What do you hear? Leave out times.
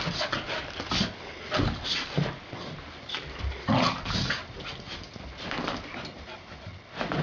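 Two retriever puppies play-wrestling on carpet.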